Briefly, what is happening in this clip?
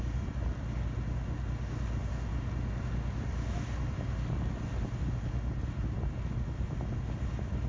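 Passenger ferry under way: a steady low engine drone, with wind noise on the microphone and the rush of sea water.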